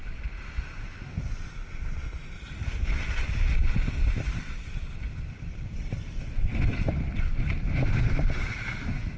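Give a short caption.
Skis or board edges scraping over packed snow during a downhill run, with wind rushing on the microphone.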